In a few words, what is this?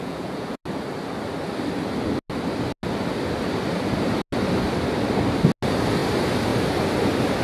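ocean waves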